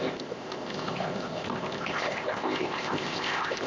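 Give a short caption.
Water sloshing, splashing and trickling as a long-handled dip net is swept through and lifted out of shallow water by a wading man.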